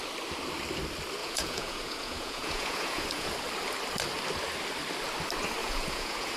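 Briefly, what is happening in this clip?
Small rocky mountain creek flowing steadily over stones.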